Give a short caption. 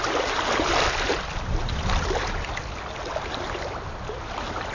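Moving water.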